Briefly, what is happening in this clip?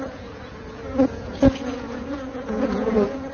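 Swarm of honeybees buzzing around their cluster on a brick wall.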